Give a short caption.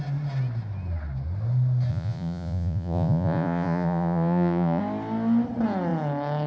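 Rally car engine, revs falling as it slows for a tight corner.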